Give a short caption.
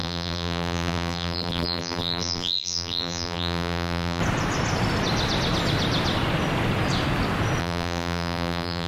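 A mountain stream rushing steadily down a rocky cascade.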